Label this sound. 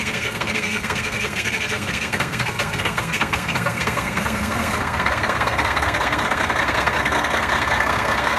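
diesel engine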